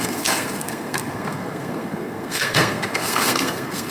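Hands handling paper banknotes and a clear plastic binder: a few sharp clicks, the loudest about two and a half seconds in, with light rustling of paper and plastic near the end.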